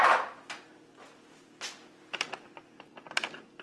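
A sharp knock just after the start, then a quick run of light clicks and clatters: objects being handled and bumped in a kitchen.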